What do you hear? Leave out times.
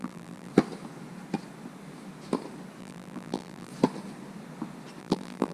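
Tennis ball hit back and forth in a rally.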